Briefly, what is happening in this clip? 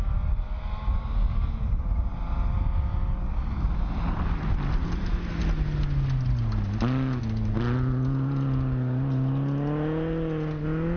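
Rally car engines on a gravel stage, revving hard and dropping in pitch at each gear change. A heavy rumble comes first.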